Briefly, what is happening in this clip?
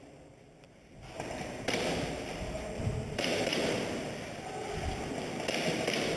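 Airsoft gunfire.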